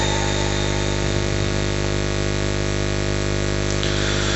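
Steady electrical hum and buzz from a public-address sound system, with a faint hiss and no voice.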